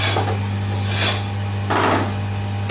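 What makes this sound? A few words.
massage chair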